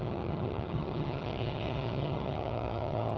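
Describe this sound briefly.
Boeing 757-200 jet engines running at low power as the airliner rolls past on the runway after landing.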